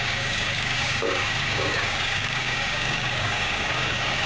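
Motor-driven potter's wheel running with a steady low hum, with a brief knock about one and a half seconds in.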